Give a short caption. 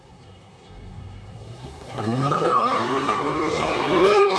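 Dodge Charger engine running low as the car pulls out.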